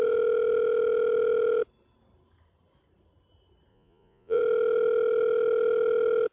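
Telephone ringback tone from a call placed through a web calling site: two long, steady, buzzy beeps of about two seconds each, a few seconds apart.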